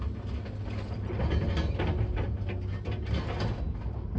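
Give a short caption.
Heavy diesel equipment running steadily.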